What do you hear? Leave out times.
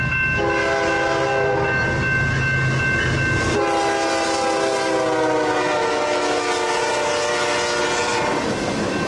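Grade-crossing bell ringing while an approaching BNSF diesel freight locomotive sounds its air horn for the crossing in the long, long, short, long pattern, the last blast dropping in pitch as it passes.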